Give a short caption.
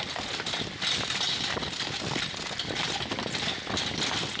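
Horse's hooves clip-clopping at a walk on a sandy gravel path as it pulls a carriage.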